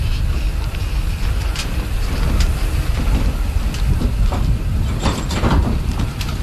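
Wind buffeting the microphone, a loud uneven low rumble, with a few short knocks or rattles about four and a half to five and a half seconds in.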